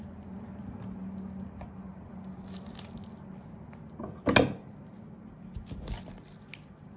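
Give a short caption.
A knife scraping and cutting along beef rib bones on a wooden board, frenching the bones clean.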